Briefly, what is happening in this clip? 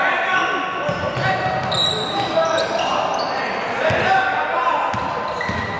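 A basketball dribbling on a hardwood gym floor, with repeated short bounces under shouting players' and spectators' voices that echo in a large gym.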